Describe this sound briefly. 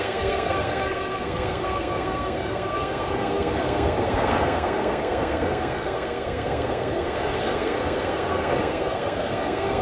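Drone motors and propellers whining steadily over a rushing noise.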